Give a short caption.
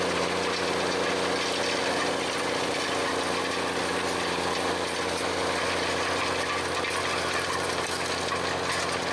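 Claas Xerion 3300 tractor's engine running steadily under load while pulling a Köckerling cultivator, with scattered clicks and clatter from the cultivator working the ground.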